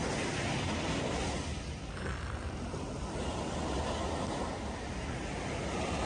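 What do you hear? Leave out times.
Waves breaking and washing up on a sandy beach, with wind on the microphone.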